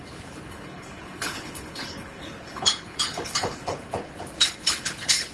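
Metal ladle clinking against a wok and metal bowls: a quick, uneven run of sharp clinks starting about three seconds in, over the steady rush of a gas wok burner.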